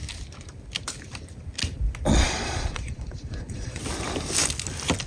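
Hand pruning shears snipping apple tree shoots: one sharp snip a little under two seconds in, with lighter clicks and a brief rustle of the branches around it.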